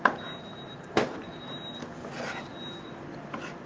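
A chef's knife knocking on a cutting board as black olives are chopped: two sharp strokes about a second apart.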